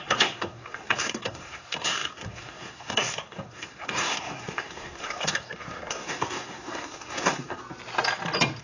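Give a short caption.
A hand ratchet clicks over and over as the hub bearing mounting bolts are worked loose.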